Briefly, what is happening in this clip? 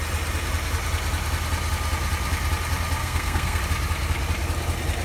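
International Harvester V8 gasoline engine idling steadily with a valve cover off, the rocker arms working in the open. Its cylinder 8 tested at 0 psi compression, which the owner puts down to a valve problem.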